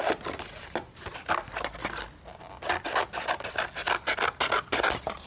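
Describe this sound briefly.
Scissors cutting through thin cereal-box cardboard in a run of repeated snips.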